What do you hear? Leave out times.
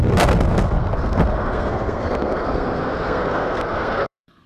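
Antares rocket's first-stage engines roaring at full thrust on liftoff, loud enough to overload the microphone.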